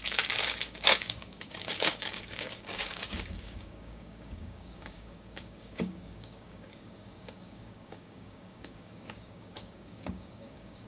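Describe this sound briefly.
Baseball cards being flicked one by one through the hands, giving soft scattered clicks.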